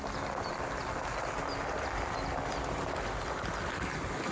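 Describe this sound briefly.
Off-road 4x4 vehicle driving on a rough mountain track.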